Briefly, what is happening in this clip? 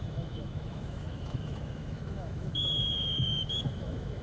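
A high, steady whistle: a short blast.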